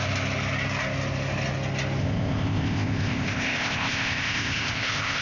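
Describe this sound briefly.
Bugnot BVE 55 branch chipper's diesel engine running steadily while the machine chips conifer branches, a dense cracking and splintering of wood over the engine's hum.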